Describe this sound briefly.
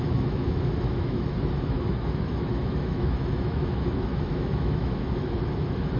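Cabin noise of a Kansas City streetcar (CAF Urbos 3 light rail vehicle): a steady low rumble with a steady hum running through it.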